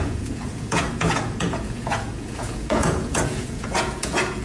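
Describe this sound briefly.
A utensil scraping and knocking against a frying pan as instant noodles with scrambled egg are stirred and tossed, in a string of irregular short scrapes and clicks.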